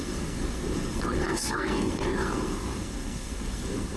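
A brief whisper about a second in, lasting about a second, with a soft click near its end, over a low steady hiss.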